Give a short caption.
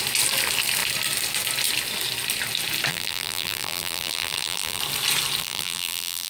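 Eggs sizzling in hot oil in a nonstick frying pan while a wooden spatula breaks them up and stirs them, with scraping and light taps against the pan.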